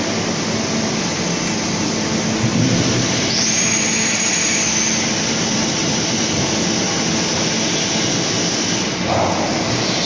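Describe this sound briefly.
Steady factory-floor machinery noise, a constant loud hiss and hum from running production equipment.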